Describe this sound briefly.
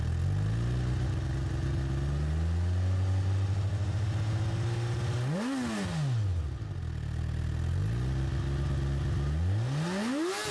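Suzuki GSX-R1000 inline-four engine breathing through its stock twin mufflers.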